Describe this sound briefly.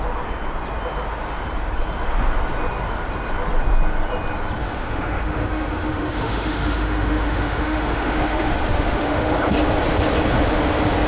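V/Line Sprinter diesel multiple unit approaching on the rails.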